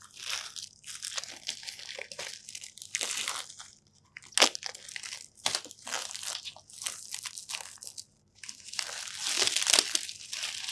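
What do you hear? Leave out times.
Plastic shrink-wrap being peeled off a product box and crumpled by hand: crinkling and crackling with sharp snaps.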